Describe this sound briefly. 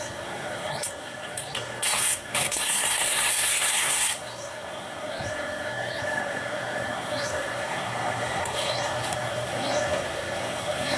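Hand hammer knocking on a steel workpiece.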